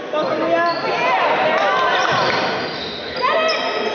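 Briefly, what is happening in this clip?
A basketball bouncing on a hardwood gym floor during play, with sneakers squeaking in short chirps throughout.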